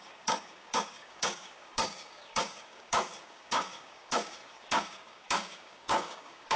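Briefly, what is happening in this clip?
Claw hammer driving nails into the wooden beams of a swing frame.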